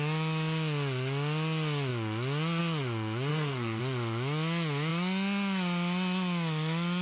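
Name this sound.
chainsaw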